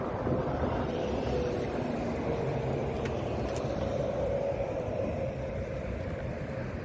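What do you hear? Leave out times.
Pickup truck driving steadily along a dirt track, its engine and tyres running under wind rushing over the microphone.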